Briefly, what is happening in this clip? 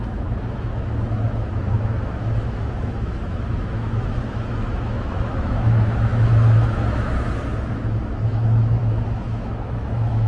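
City street traffic: road vehicles running and passing.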